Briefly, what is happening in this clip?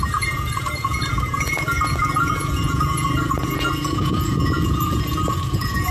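A flock of sheep and goats on the move, with livestock bells clinking and jangling and an occasional bleat.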